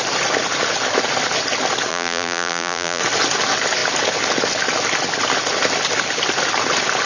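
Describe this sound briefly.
Wood campfire crackling and hissing, a dense steady run of small pops.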